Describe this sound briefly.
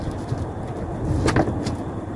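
Chef's knife slicing vegetables on a plastic cutting board.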